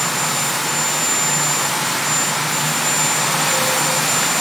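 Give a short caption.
Marine One, a VH-3D Sea King helicopter, running its turbine engines steadily on the ground.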